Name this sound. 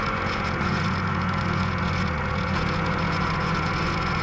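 motorcycle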